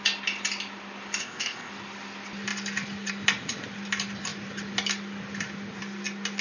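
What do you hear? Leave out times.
Small clicks and taps of metal and plastic parts being handled and fitted on an air compressor: its pressure switch and belt guard.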